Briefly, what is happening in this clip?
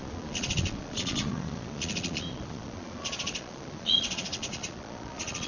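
Goldfinch nestlings begging in the nest: about a dozen short bursts of rapid, buzzy high-pitched calls, with a few single short chirps before and after.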